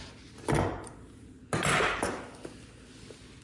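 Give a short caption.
Leather steering-wheel cover being handled during hand-stitching: a series of short rustles and scrapes of hands, stitching thread and nappa leather, about six in all.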